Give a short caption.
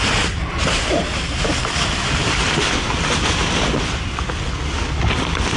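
Rummaging through a dumpster: irregular rustling of trash bags and items, with scattered knocks and clatters.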